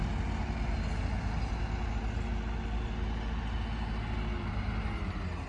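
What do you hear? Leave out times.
Diesel tractor engines running close by in a steady low rumble.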